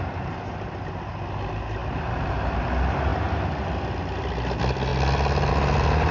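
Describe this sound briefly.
Belarus tractor diesel engine revving hard under heavy load, straining to pull a loaded sugarcane trolley through mud. It surges and eases again and again.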